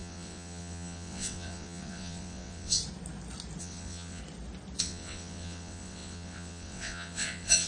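Close-up eating sounds: a shrimp peeled by hand and eaten, with scattered sharp clicks and wet smacks, and shells knocking against a glass bowl of seafood boil in sauce.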